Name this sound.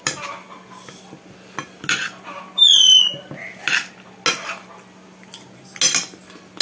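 spoon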